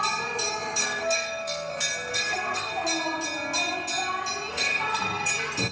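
Temple bells rung over and over in a steady rhythm, about three strikes a second, their ringing tones held between strikes, over the voices of a crowd. The ringing cuts off suddenly just before the end.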